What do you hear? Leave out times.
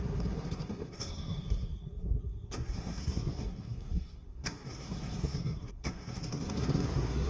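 A small airplane's engine running at speed.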